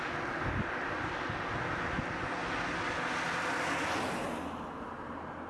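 A car driving past on the road: tyre and engine noise builds as it approaches, peaks about four seconds in as it passes close by, then fades quickly. Wind buffets the microphone.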